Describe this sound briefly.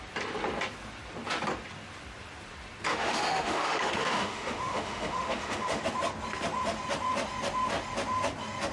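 HP Smart Tank 7605 inkjet printer printing a page.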